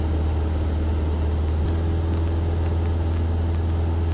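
Cessna 172K's four-cylinder engine and propeller droning steadily in flight, heard inside the cabin, with a slight shift in tone about two seconds in.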